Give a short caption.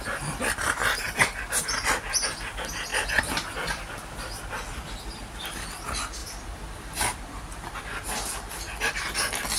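Dogs panting close up, a Siberian Husky and a Pomeranian at play, the breaths coming in irregular spells with quieter gaps.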